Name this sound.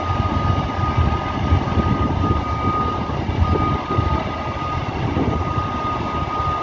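reversing alarm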